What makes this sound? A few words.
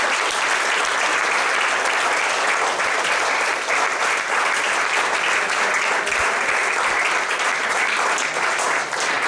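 applause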